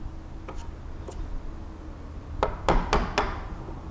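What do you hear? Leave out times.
Wooden mallet striking the plastic handle of a bench chisel, chopping waste out of a wood joint.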